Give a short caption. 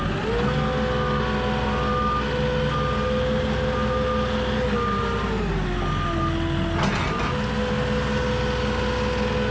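Truck-mounted forklift running.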